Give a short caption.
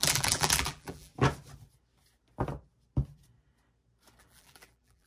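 A deck of tarot cards being riffle-shuffled by hand.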